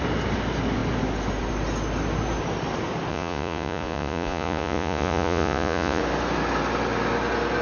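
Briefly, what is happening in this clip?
Container freight train passing over a level crossing: a steady rumble and clatter of wagon wheels on the rails.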